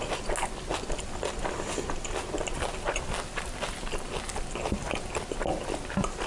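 Close-up crunchy chewing of kimchi bibimbap with wet mouth clicks, and a spoon scooping in a stainless steel bowl. One sharp knock stands out about five seconds in.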